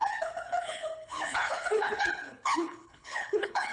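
People laughing in several bursts.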